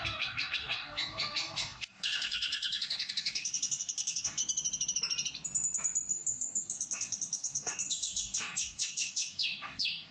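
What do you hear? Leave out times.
Long-tailed shrike (cendet) singing a fast, continuous run of high chirps and trills, mimicking lovebird and house sparrow calls, with a couple of brief breaks.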